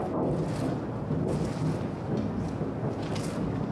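Wind rumbling on the microphone in uneven gusts, loudest about half a second in.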